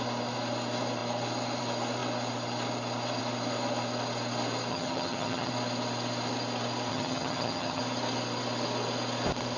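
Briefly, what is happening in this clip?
Metal-cutting band saw running steadily, its blade cutting an angled cut through aluminium T-slot extrusion: a constant motor hum under the hiss of the blade in the aluminium.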